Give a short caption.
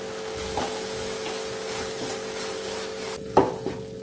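Grated carrot sizzling in a nonstick frying pan as it is stirred and pushed around with a wooden spatula. One sharp knock.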